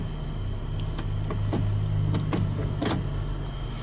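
A series of sharp clicks from the gated automatic shift lever of a 2007 Toyota FJ Cruiser being moved through its gate. Under them is the steady low hum of the idling SUV with its air conditioning running.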